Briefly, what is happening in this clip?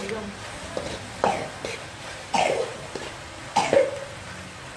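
Metal ladle stirring and scraping chicken organs in a steel wok, with a faint sizzle and several sharp scrapes and knocks against the pan.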